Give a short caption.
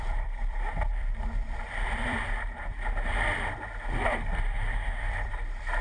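Steady wind rumble on the microphone over the continuous rush and splash of water along a sailing dinghy's hull as it sails fast through waves.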